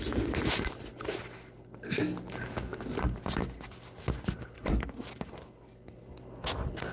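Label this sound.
handling noise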